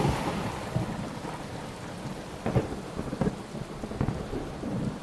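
Heavy rain falling in a thunderstorm, a steady hiss that is loudest at the very start, with a few sharp taps of drops about two and a half to four and a half seconds in.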